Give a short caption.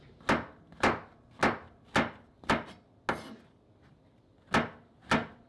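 A few clinks of a glass jar against a stainless steel bowl.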